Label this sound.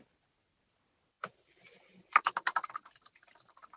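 computer keyboard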